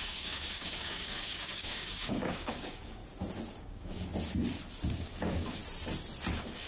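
500-grit sandpaper sanding the filled area of a car bonnet, a steady hiss that stops about two seconds in. After that come a few soft knocks and handling noises.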